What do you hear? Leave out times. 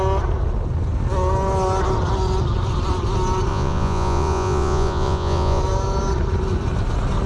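Shifter go-kart's two-stroke engine accelerating hard. Its pitch climbs and snaps back with each quick upshift.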